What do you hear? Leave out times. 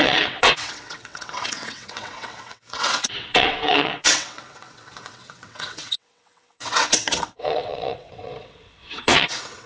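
Fingerboard tricks on a tabletop: a run of sharp clacks as the small board is popped and lands, with short scrapes and wheel rolling between the impacts.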